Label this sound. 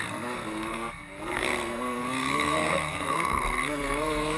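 dirt bike engine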